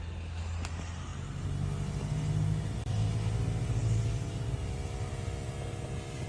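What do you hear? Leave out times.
Motorised garden sprayer pump running with a steady mechanical drone while spraying liquid through a hand wand.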